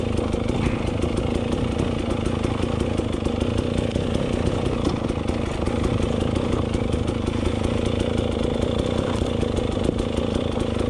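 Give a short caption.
Dirt bike engine running at a low, steady throttle while riding single track.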